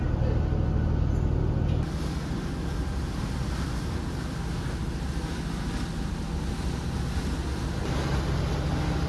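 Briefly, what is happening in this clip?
A boat's engine running with a steady low drone under wind on the microphone and the wash of water.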